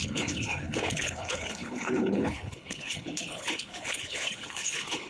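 Small snaps and rustles of Malabar spinach (poi saag) stems and leaves being plucked by hand, with a short animal grunt about one and a half seconds in.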